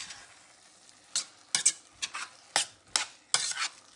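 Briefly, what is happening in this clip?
A metal spoon stirs a thick minced-meat and vegetable pie filling, thickened with flour and water, in a stainless steel pot.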